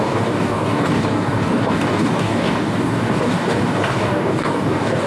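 Steady wind and water noise around a racing yacht on the water, with wind buffeting the microphone and occasional light knocks and clicks.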